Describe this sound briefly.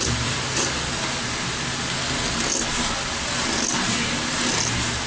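Scissors cutting through a paper pattern pinned to fabric.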